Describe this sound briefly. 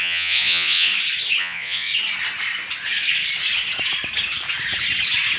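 A cage full of budgerigars chattering without pause: many overlapping chirps, warbles and squawks.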